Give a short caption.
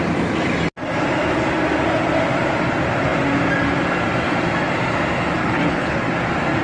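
Diesel engine and hydraulics of a material-handling excavator running steadily while it works a log grapple.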